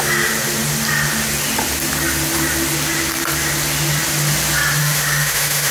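Groenendael (Belgian Shepherd) dog gnawing and chewing a raw meaty bone, with soft, regularly repeating chewing sounds and one sharp click a little past the middle.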